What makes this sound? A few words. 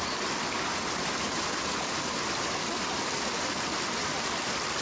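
stream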